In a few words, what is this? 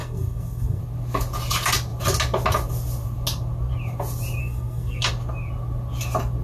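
flour bag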